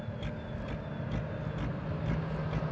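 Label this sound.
tractor engine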